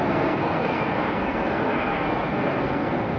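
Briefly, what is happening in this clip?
Airbus A320's CFM56 turbofan engines spooling up to takeoff thrust for the takeoff roll.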